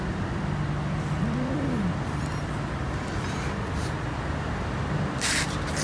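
A frightened kitten hissing twice in short, sharp bursts near the end, over a steady low hum.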